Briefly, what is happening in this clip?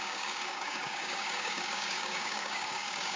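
Manual push reel mower rolling over grass, its spinning reel blades whirring against the bedknife as they snip the grass.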